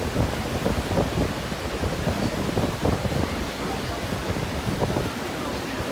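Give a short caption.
Steady rushing roar of the American Falls and Bridal Veil Falls and the churning river below them, with wind gusting on the microphone throughout.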